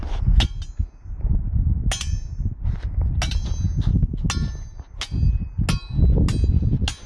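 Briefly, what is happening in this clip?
Two thin metal swords clashing in a sword fight.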